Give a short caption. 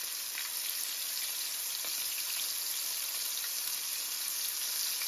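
Flour-coated chicken pieces deep-frying in hot oil.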